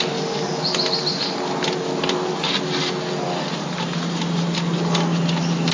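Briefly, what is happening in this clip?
Birds chirping.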